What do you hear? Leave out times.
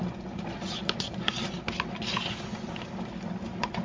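Metal spoon scraping sour cream out of a plastic tub and knocking against the tub and a glass bowl: many light, irregular clicks and short scrapes.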